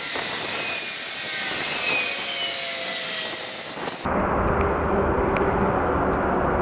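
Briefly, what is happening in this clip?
Wind and rain noise on a motorcycle rider's camera riding through heavy rain, with a few gliding tones from traffic.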